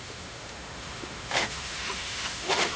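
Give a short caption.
Egg rice frying and sizzling in a black pan on a gas burner, with a metal spatula clanking and scraping against the pan as it is stirred.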